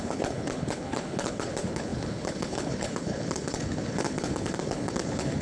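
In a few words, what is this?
fireworks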